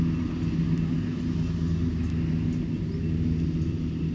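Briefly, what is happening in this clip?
Kubota rice combine harvester's diesel engine running steadily, a low even hum with little change in speed.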